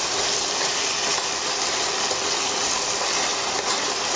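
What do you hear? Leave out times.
Salmon pieces sizzling steadily in hot oil in a frying pan, with oyster sauce just poured in, while a metal spoon stirs and scrapes through them.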